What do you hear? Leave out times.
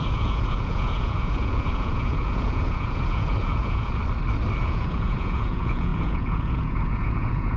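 Sport motorcycle engine running at a steady cruising pitch under heavy wind rush on the microphone.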